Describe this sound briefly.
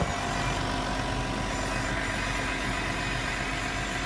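Electric linear actuators of a homemade 1/5-scale excavator running: a steady motor-and-gearbox whine as the arm and bucket move slowly through the soil.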